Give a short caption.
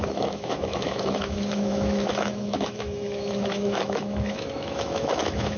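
Upright vacuum cleaner running on carpet and sucking up a pile of shredded paper, scraps and shavings. Its motor hums steadily under a dense clatter and crackle of debris rattling up through the machine.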